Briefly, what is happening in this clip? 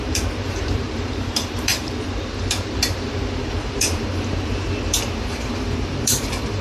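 Steel spoon clinking and scraping against a small stainless steel coffee strainer while pressing the whey out of lemon-curdled milk curds: about ten sharp, scattered metal clicks, over a low steady hum.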